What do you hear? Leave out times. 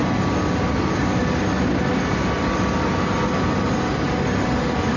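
TCM hydraulic horizontal baler running: a steady hum from its motor and hydraulic pump.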